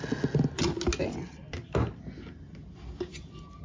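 A few sharp clicks and knocks from a stainless steel insulated tumbler and its lid being handled, the loudest one near the end.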